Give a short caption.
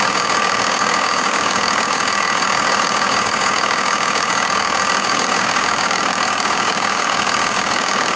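A 1999 Dodge Ram 3500's 5.9-litre Cummins inline-six turbo diesel idling steadily, with no revving.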